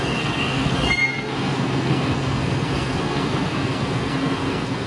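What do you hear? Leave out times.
LA Metro light rail train running through an underground station: a steady rumble and hum, with faint high tones above it.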